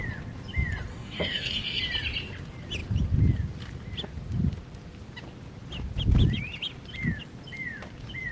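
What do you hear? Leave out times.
Small songbirds calling repeatedly: runs of short down-slurred chirps and buzzy trills. A few low thumps come in between.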